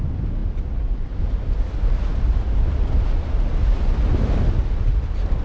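Waves rushing and splashing along the hull of a Contessa 35 sailing yacht driven hard by strong wind, with wind buffeting the microphone in a heavy rumble. The rush of water builds to a surge about three and a half to four and a half seconds in.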